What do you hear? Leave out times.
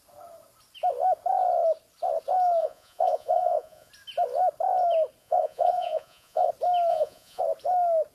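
Spotted dove cooing over and over.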